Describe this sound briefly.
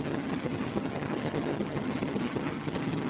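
Fireworks display: aerial shells bursting one after another in quick succession, with crackling.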